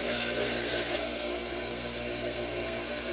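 A bench power tool's motor running steadily while the steel revolver hammer is held against its abrasive to put the original brush mark back in. The rubbing hiss of metal on the abrasive stops about a second in and comes back briefly near the end, the motor hum carrying on underneath.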